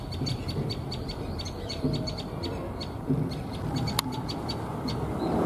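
Common tailorbird calling: a loud series of short, sharp, high notes repeated about six a second, broken by brief pauses. A single sharp click comes a little past three and a half seconds in.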